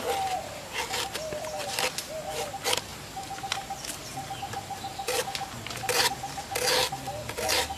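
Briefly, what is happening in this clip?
Knife slicing through a raw banana flower core in quick, irregular strokes, each cut a sharp crisp click. A rapid pulsed chirping call runs behind it.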